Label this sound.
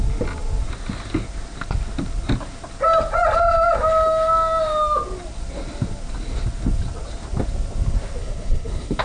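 rooster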